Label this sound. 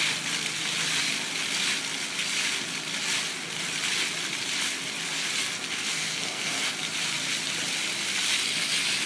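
fountain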